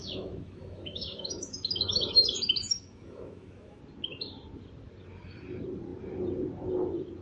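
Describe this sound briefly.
Mestiço, a canary-and-goldfinch hybrid finch, singing.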